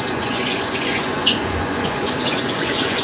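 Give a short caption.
Tap water running into a bathroom sink, with dripping and light splashing from a small child's hands in the water.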